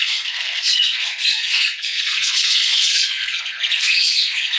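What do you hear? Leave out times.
Budgerigars chattering, a dense, unbroken stream of overlapping chirps and squawks.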